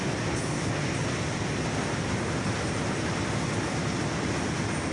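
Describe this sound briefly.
Corrugated-board sheet stacker and its belt conveyors running, a steady, even machine noise with no breaks.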